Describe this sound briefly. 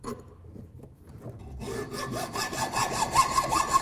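Hand hacksaw cutting through a metal threaded rod clamped in a vise, in quick, even back-and-forth strokes, shortening the rod to length.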